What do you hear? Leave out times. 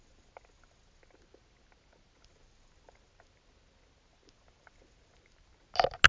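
Underwater ambience picked up by a camera in its waterproof housing: sparse faint clicks and ticks.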